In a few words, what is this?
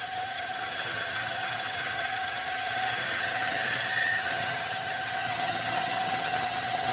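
lathe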